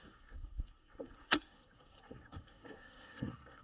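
Small fishing boat rocking on the water, with water slapping the hull and scattered knocks. A sharp click a little past a second in is the loudest sound.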